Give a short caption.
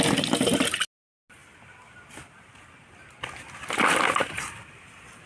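Water pouring and splashing into a steel bowl while hands scrub and turn muddy potatoes, the potatoes knocking against the metal.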